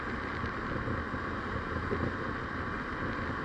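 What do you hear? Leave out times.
Steady drone of a road vehicle driving along, tyre and engine noise.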